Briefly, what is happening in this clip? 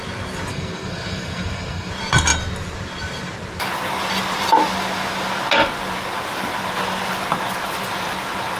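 A metal spoon stirring a dry curing mix of salt, sugar and ground spices in a stainless steel bowl.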